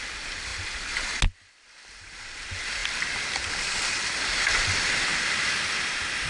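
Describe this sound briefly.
Whitewater rapid rushing steadily around a kayak.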